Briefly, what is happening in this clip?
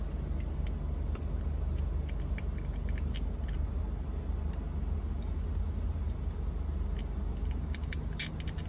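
Steady low hum of a car idling, heard inside the cabin.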